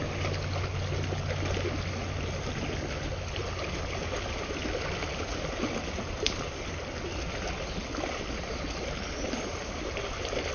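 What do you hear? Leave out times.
Shallow stream running steadily over rocks and gravel in a riffle.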